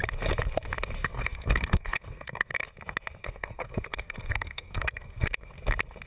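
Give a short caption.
Loose GoPro HD HERO2 camera mount on a running dog's back, rattling and knocking in a dense, irregular clatter with every jolt: the sign of a loose mount screw.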